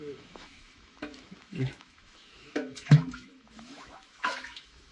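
Fishing magnet on a rope dropped into water at the bottom of an old concrete well: a series of splashes and knocks, the loudest about three seconds in.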